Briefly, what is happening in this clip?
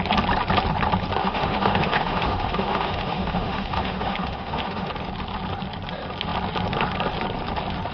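Knobby mountain-bike tyre rolling fast over a gravel track: a steady crunching of loose stones under the tread mixed with the rattle of the bike, heard from right beside the front wheel.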